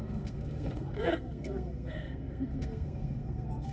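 Steady low drone of engine and road noise heard inside a moving vehicle cruising along a highway, with a brief voice about a second in.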